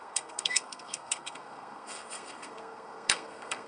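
Mole grips (locking pliers) being worked against an aluminium greenhouse frame: a quick run of light metallic clicks and ticks as the jaws are set and adjusted on the aluminium angle, then a few more, with one sharper click a little after three seconds as the grips are clamped on.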